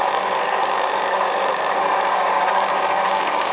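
Rotary inverter, a brushed motor-generator, running steadily: an even hum with a rubbing, chattering hiss from its brushes on the commutator. The owner puts this noise down to brushes that need cleaning.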